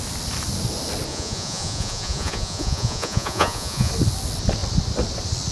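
Open-field ambience under a storm: a steady high insect hiss, wind rumbling on the microphone, and scattered faint clicks, with a few short chirps near the end.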